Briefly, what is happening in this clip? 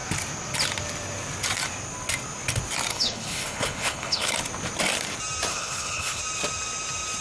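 A series of irregular sharp knocks and taps, over a steady high-pitched insect drone.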